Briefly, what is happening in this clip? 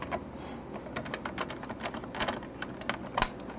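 A screwdriver turning a screw out of an instrument's sheet-metal cover.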